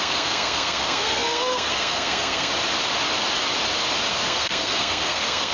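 Waterfall cascading over rock into a pool: a steady, even rush of falling water. About one and a half seconds in comes a short rising pitched sound.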